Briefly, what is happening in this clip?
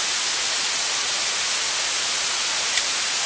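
Radio static: a steady hiss broken by scattered sharp crackles, about nine of them.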